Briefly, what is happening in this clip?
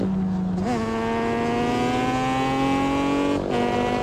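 Motorcycle engine pulling hard through the gears: the pitch climbs and drops back at each shift several times.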